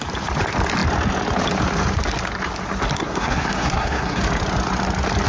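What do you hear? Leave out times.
Rigid mountain bike ridden over a dirt singletrack: tyres rolling on dirt with a steady patter of small rattles and knocks from the bike.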